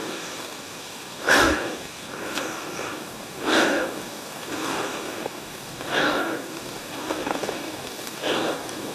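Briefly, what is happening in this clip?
Heavy, rhythmic breathing of a ski mountaineer climbing uphill.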